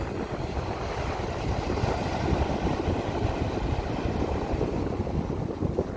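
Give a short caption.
Small waves breaking and washing up on a sandy beach, with wind buffeting the microphone.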